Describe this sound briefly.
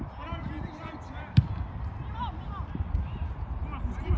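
Football kicked on an artificial turf pitch.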